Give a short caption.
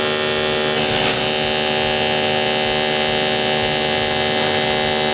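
AC TIG welding arc on cast aluminum from a Miller Dynasty 350, a steady buzzing hum set by the 76 Hz AC frequency used for welding the head deck.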